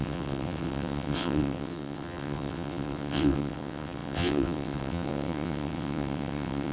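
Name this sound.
truck engine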